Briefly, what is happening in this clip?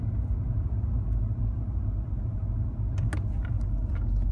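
Mercedes-Benz car heard from inside the cabin, driving slowly on a snow-covered road: a steady low rumble of engine and tyres.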